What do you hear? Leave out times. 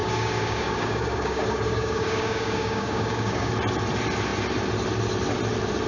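Special Adhesive Process Machine MkIII F1 running steadily in continuous production as it feeds paper sheets, a steady mechanical hum with a fast, even ticking.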